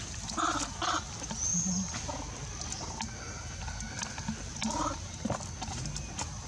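Baby macaques giving a few short squeaks in the first second or so, followed by scattered sharp clicks, over a steady high insect whine with a brief bird chirp about two seconds in.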